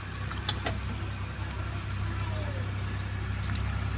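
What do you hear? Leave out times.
Close-up eating sounds of rice and fish curry eaten by hand: sharp clicks of chewing and lip smacks, and fingers working rice on steel plates.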